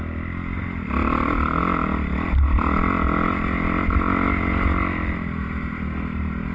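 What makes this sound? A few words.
dirt bike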